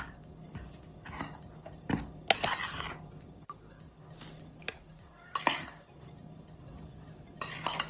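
A metal spoon clinking and scraping against bowls as flour is scooped and tipped into cake batter: scattered light clinks and knocks, a cluster of them about two and a half seconds in and another near the end.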